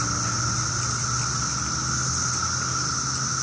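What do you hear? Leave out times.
Chorus of 17-year periodical cicadas (Brood X), a continuous deafening drone of high-pitched buzzing with no break, over a low steady hum.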